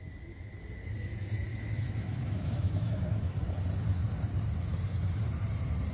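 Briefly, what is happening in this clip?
A tram passing by.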